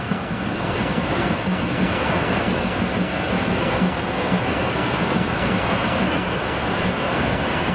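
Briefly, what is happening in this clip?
Diesel locomotive engine running with a steady hum.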